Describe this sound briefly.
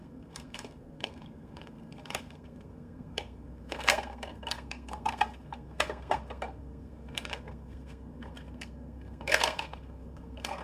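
Glue sticks clicking and clattering against each other and a clear plastic organizer as they are dropped into its compartments, in irregular light taps with a few short pauses.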